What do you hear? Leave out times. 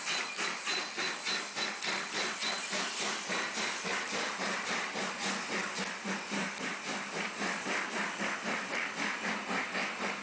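BR 01 202 two-cylinder steam locomotive pulling away with a train.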